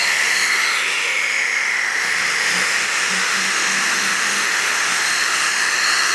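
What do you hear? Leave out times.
High-speed polisher spinning an airway buffing wheel loaded with green chromium compound against aluminum trailer letters, the cut-and-color stage of polishing. It runs as a steady high whine whose pitch shifts slightly as the wheel is pressed to and eased off the work.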